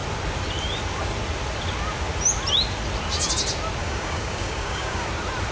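Newborn puppies whimpering in short, faint, rising-and-falling squeaks over a steady hiss, with a couple of louder, sharper squeaks about two and a half seconds in.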